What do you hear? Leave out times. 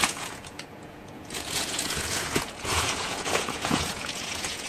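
A plastic mailing package being handled and pulled open, crinkling and rustling.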